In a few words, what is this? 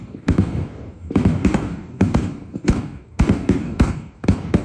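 firework cake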